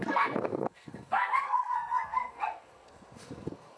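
A pug's voice: a short call, then a long high, wavering whine lasting about a second and a half.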